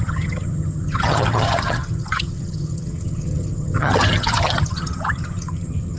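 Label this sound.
wading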